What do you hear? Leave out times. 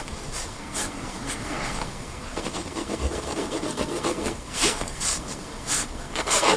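Graphite pencil shading on sketchbook paper: faint scratching, with a few separate strokes.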